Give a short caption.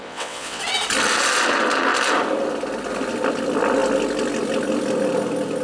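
Jaguar F-Type R's supercharged 5.0-litre V8, with a decatted Capristo exhaust, starting up.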